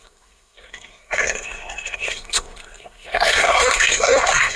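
Water pouring from a watering can and splashing into a puddled basin of soil, faint at first with a single click, then a steadier, louder splashing from about three seconds in.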